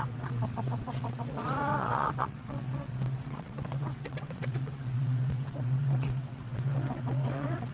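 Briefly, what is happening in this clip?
A flock of hens clucking and calling as they forage.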